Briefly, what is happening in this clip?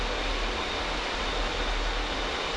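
Steady rushing hiss of airflow and air conditioning on a Boeing 737 flight deck on approach, over a low hum.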